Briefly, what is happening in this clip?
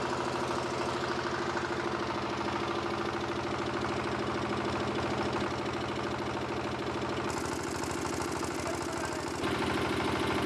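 Single-cylinder diesel engine of a generator set running steadily with its air filter removed while hand sanitizer is sprayed into the open intake; its note stays unchanged by the spray.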